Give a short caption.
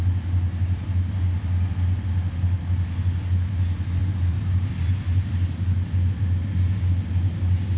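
Heavy wind buffeting the camera microphone: a loud, steady, fluttering low rumble.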